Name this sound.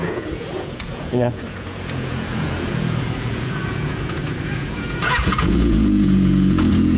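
motorcycle engine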